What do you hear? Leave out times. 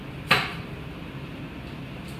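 Five sharp knocks or taps at irregular intervals, each dying away quickly, over a steady low background noise.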